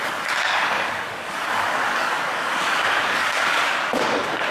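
Ice hockey play on a rink: skate blades scraping the ice, with several sharp clacks of sticks on the puck and on each other. The hardest clack comes about four seconds in, during a scramble at the goal.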